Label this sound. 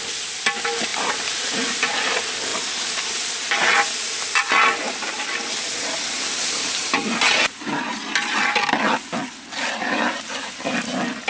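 frying food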